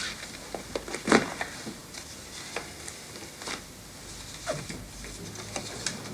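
Light handling noises: scattered clicks, rustles and small knocks of objects and papers being moved about at a desk and cabinet, the sharpest about a second in.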